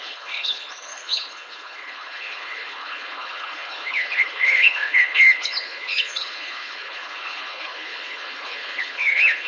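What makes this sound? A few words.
bird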